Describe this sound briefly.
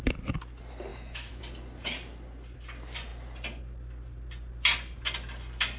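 A polished metal cover plate being handled and pressed against a steel traction bar.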